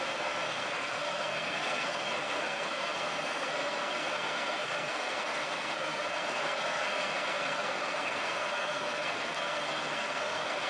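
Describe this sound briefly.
A 5-spindle Davenport automatic screw machine running, cutting 1/2-20 alloy steel socket set screws under a flood of cutting oil. It makes a steady machine noise with several high, steady whining tones over it.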